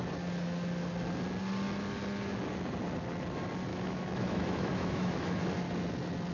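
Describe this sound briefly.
Snowmobile engine running at trail speed.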